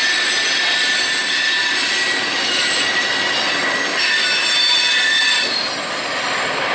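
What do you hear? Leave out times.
Loram rail grinder train rolling past at close range, its diesel engines and machinery running loudly.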